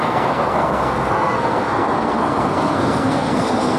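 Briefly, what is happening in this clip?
Airbus A320-214's CFM56 jet engines on approach and landing.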